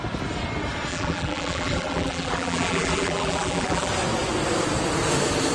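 A narrow-body twin-jet airliner passes low overhead with its landing gear down, on approach. Its engines make a loud, steady roar, and a whine in them slowly falls in pitch as it goes by.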